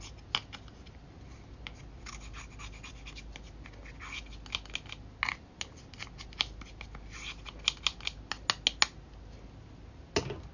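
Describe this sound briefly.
Pressed makeup powder being scraped and crumbled out of its plastic compact with a plastic tool.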